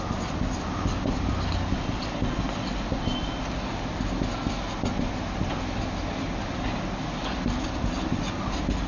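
Dry-erase marker writing on a whiteboard: many short squeaks and small taps as the strokes are drawn, over a low steady room hum.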